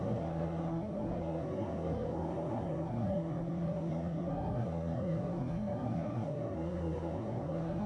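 Outboard motor of a wooden river longboat running steadily at an even speed, its pitch holding constant.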